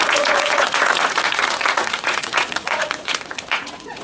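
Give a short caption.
Theater audience applauding.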